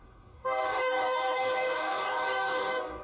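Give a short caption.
Diesel locomotive air horn of Escanaba & Lake Superior ELS 502 sounding the grade-crossing signal, long, long, short, long, several tones at once, over the engine's rumble. After the last blast the train's rumble and wheel noise grow steadily louder as it reaches the crossing.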